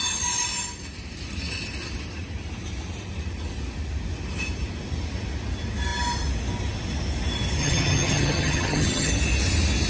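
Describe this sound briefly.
Union Pacific freight train's tank cars rolling past on the rails: a steady low rumble.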